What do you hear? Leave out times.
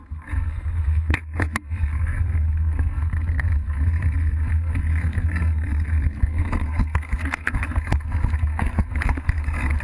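Mountain bike rolling downhill on a rough dirt trail, heard from an action camera mounted low on the bike: heavy wind rumble on the microphone with tyre noise and the clatter and rattle of the bike over rocks and roots.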